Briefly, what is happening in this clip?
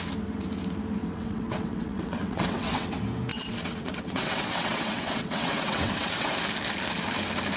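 Paper and plastic crinkling and rustling as a cardboard oil-disposal box is opened and its absorbent packing set out.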